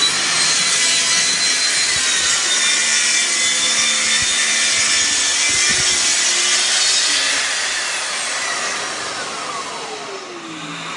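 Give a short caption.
Festool power tool motors with a high whine.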